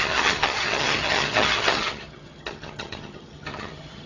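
Metal skillet set back down on the stovetop burner: a sudden scrape and clatter of pan on stove lasting about two seconds, then a few light clicks and knocks.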